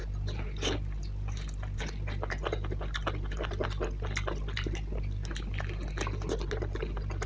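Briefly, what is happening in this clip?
Close-miked eating sounds of a man chewing and biting bone-in meat curry and puris, eaten by hand: wet chewing with many small irregular clicks and squishes, over a steady low hum.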